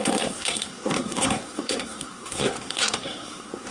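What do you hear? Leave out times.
Twist bit in a hand-turned drill cutting a hole for wiring.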